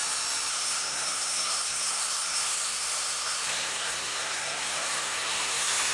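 Power tool running steadily against the boat's hull, a loud whooshing noise with a thin high whine over the first half that changes slightly about three and a half seconds in.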